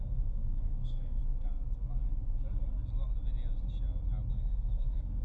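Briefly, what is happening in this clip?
Car driving on a country road, with a steady low rumble of tyre and road noise and wind.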